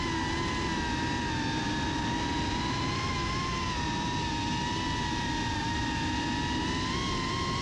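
GEPRC FPV quadcopter's brushless motors and propellers whining steadily, heard from the onboard GoPro over wind rumble, with a brief rise and fall in pitch near the end as the throttle changes.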